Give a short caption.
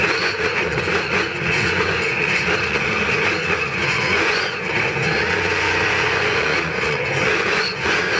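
Monster truck engine running hard, loud and continuous with small rises and dips in revs, heard from inside the cab.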